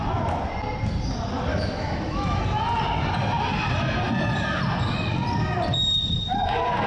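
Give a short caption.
Basketball being dribbled on a hardwood gym floor during play, with players' and spectators' voices echoing in the large hall.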